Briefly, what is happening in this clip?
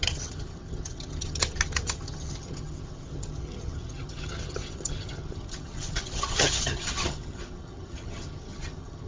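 A monitor lizard crawling through dry leaves and soil: faint scattered rustles and crinkles.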